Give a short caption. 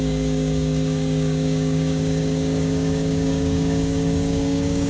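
A 1000 hp drag car's engine at full throttle during a quarter-mile pass, heard from inside the car.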